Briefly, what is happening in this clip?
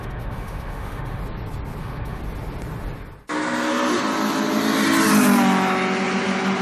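An Audi TT's engine heard from inside the cabin at speed on track: a steady low drone that rises and falls slightly with the throttle.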